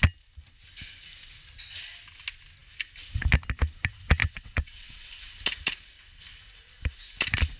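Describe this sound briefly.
Bursts of sharp clicks and knocks from airsoft gunfire and BBs striking plywood walls, mixed with thuds of movement. The bursts come in four clusters.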